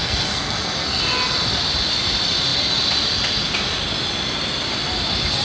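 Steady outdoor city ambience: a low rumble of distant traffic under a high, steady buzz.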